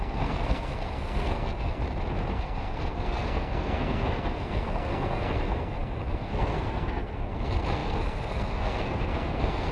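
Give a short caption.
Strong wind buffeting the microphone, with choppy sea waves washing around a kayak. The noise is steady and sits mostly in the low end.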